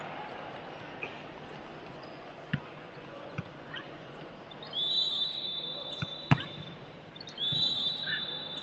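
Referee's whistle blown in two long, steady blasts, the first about five seconds in and the second about two and a half seconds later. Between them, a few scattered sharp knocks of a volleyball bouncing on the court floor.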